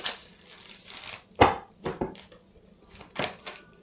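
A deck of tarot cards being shuffled by hand: a soft papery rustle, then a string of irregular card snaps and taps, the sharpest about one and a half seconds in.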